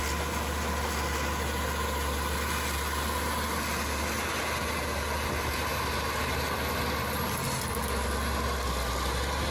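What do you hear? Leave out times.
Heavy diesel construction machinery running steadily, with a deep engine drone under the clatter and noise of work.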